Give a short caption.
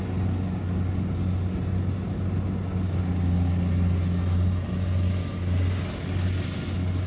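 Kubota combine harvester running while cutting rice.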